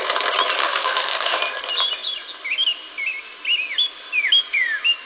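Wild turkey wings flapping in a rapid burst for about two seconds, then small birds chirping in short rising and falling calls.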